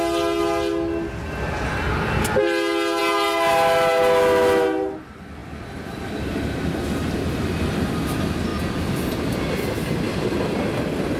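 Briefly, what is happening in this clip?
Freight train's air horn sounding two blasts for a grade crossing.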